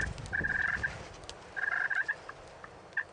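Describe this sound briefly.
Wild turkeys calling: short, high calls in bursts of several notes, repeated throughout.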